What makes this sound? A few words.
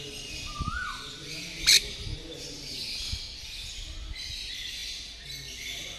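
conure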